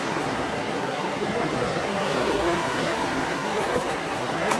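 Sea surf washing steadily on a rocky shore: an even, continuous rushing noise.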